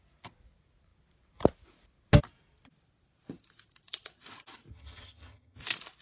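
A few sharp clicks, then a fast run of crackling, tearing-like sounds from hands working something small between the fingers.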